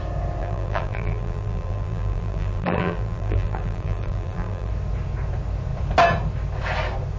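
Kitchen clatter of dishes and utensils handled at a counter: light knocks and clinks, with two loud bangs about three seconds apart.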